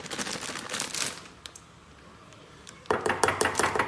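Plastic flour packet crinkling as wheat flour pours from it into a plastic measuring cup. About three seconds in comes a louder stretch of rustling and rapid tapping as the cup is tipped and emptied into a glass bowl.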